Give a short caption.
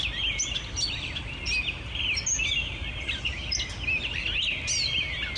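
Dawn chorus: many songbirds singing and chirping at once in dense, overlapping bursts.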